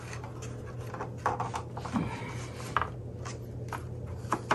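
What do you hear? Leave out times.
Scattered light scrapes, taps and clicks as a speed square and hands are slid and pressed against the wooden frame of a glued cabinet door while it is checked for square, over a steady low hum.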